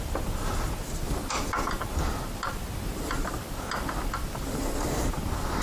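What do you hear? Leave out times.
Ratchet and socket clicking in short runs, with scattered light metal taps and clicks, as a 16 mm alternator mounting bolt is worked loose and backed out.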